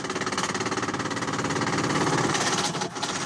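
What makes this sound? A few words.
wire stripper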